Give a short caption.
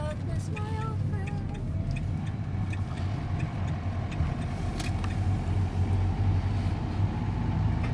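Engine and road noise of a horse lorry heard inside the cab while driving: a steady low drone.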